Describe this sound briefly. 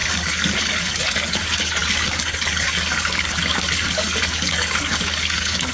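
Water pouring steadily over the edge of a garden fountain and splashing into the basin below.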